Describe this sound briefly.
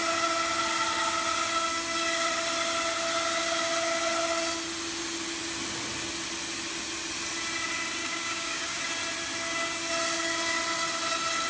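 The 9 kW spindle of an ATC CNC router running at high speed and milling a wood panel: a steady high whine with several overtones over a hiss.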